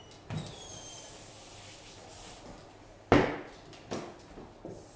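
Whiteboard being wiped clean with an eraser, a soft rubbing hiss. This is followed by one sharp knock about three seconds in and a lighter tap a second later.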